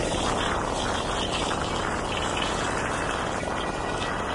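Steady rushing, crackling noise of a bicycle ride, made of wind and rolling noise, with no single event standing out.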